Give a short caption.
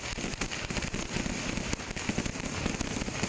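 Kerala temple fireworks (vedikkettu) going off in a dense, continuous barrage of rapid firecracker bangs and crackling, loud throughout.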